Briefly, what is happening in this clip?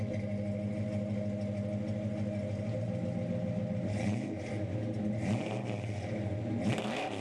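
Classic muscle car engine idling steadily close by, its pitch holding constant.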